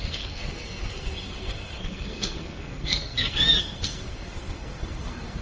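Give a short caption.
Bird calls.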